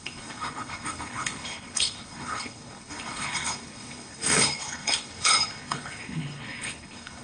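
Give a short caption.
Knife and fork scraping and clinking on a ceramic plate as a steak is cut, with a spoon clinking against a ceramic soup bowl. A few sharp clinks stand out.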